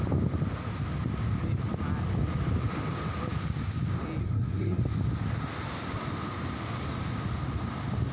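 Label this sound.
ocean waves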